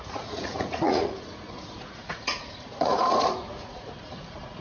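A dog barking twice, about a second in and again about three seconds in, with one sharp click between the barks.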